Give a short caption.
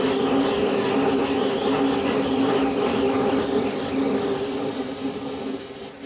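Hand-cranked Wimshurst machine whirring as its discs spin, with a steady hum and a high hiss.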